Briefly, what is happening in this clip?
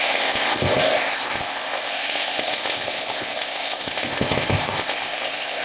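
Macaroni and beef sizzling as they stir-fry in a pan, with a wooden spatula scraping and knocking against the pan now and then.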